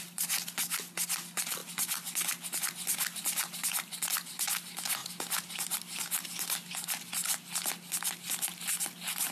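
Match Attax trading cards being flicked off a stack one at a time as they are counted: a quick, even run of light paper snaps and slides.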